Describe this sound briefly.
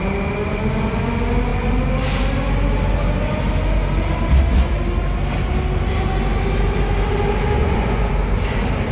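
81-740 metro train heard from inside the car while running in the tunnel: a steady rumble of wheels and tunnel under a motor whine of several tones rising slowly in pitch as the train picks up speed.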